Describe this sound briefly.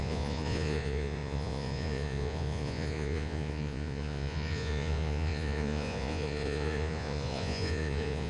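Loaded double-stack container well cars of a freight train rolling past, with a steady low rumble of wheels on rail. A wavering, sustained wheel squeal runs over the top.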